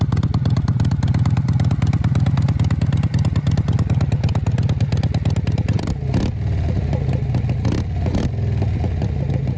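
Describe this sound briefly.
Harley-Davidson Shovelhead V-twin engine running steadily through short open exhaust pipes.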